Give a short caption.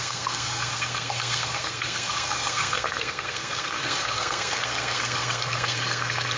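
Thin disc of bánh tiêu dough deep-frying in hot oil.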